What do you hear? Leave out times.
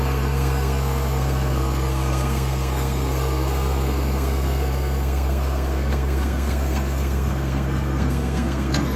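Branson 3520H tractor's diesel engine running steadily under load while its front loader works gravel, with a rushing hiss of rock spilling from the bucket.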